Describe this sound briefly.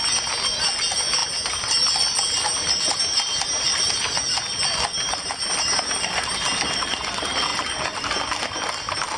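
Horses' hooves clip-clopping as a parade of riders goes by, a dense, irregular clatter of many hoofbeats, with voices in the background.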